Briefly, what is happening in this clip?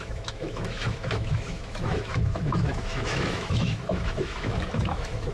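Water slapping against the hull of an offshore fishing boat in a light chop, with irregular low thumps and small knocks.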